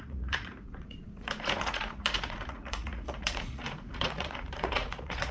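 A spoon stirring an iced drink in a tall glass: the spoon and ice cubes clink against the glass in quick, irregular clicks, sparse at first and denser from about one and a half seconds in.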